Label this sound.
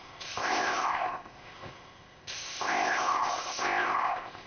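paint sprayer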